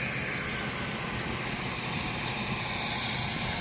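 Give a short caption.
Steady drone of a forage harvester running in a maize field, chopping the crop for silage.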